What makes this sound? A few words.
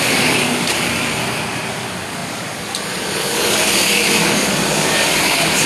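motorcycle engine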